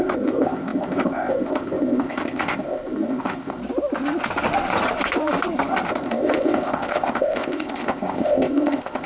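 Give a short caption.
Several pigeons cooing over and across one another, calls coming in quick repeated runs.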